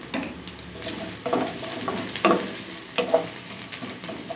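Chopped onions and garlic sizzling in oil in a pan, with a spatula scraping and stirring them in short strokes about once a second.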